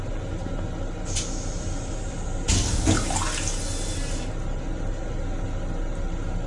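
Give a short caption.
The stainless-steel toilet in an M7 railcar restroom flushing.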